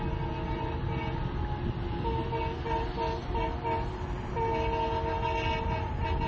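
Locomotive horn: a run of short blasts starting about two seconds in, then one long steady blast from about four and a half seconds in. It sounds over a steady low rumble.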